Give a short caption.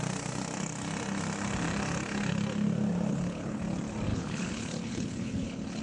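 Several racing go-kart engines buzzing at speed as a pack of karts laps the track, the engine note rising and falling.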